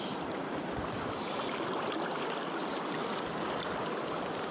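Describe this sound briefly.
River rushing steadily, running high and fast after heavy rain upstream.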